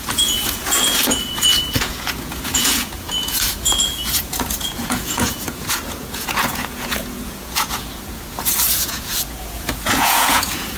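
Hands working the cardboard slider tabs of a children's board book: a run of light clicks and scrapes with a few brief squeaks, and a louder swish of the card being handled near the end.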